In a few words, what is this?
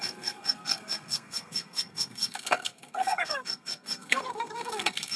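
coil spring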